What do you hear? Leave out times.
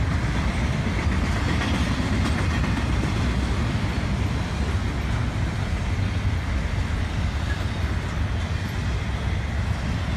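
Double-stack intermodal freight train's well cars rolling past, a steady low rumble of steel wheels on rail that holds even throughout.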